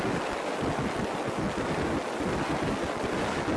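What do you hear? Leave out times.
An engine running steadily under heavy wind noise on the microphone.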